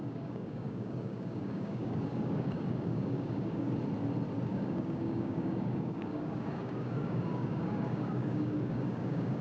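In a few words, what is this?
telephone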